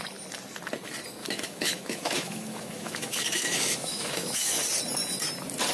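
A metal slotted ladle clinking and scraping against an aluminium pot as the payasam inside is stirred: a series of sharp, irregular clinks with some swishing between them.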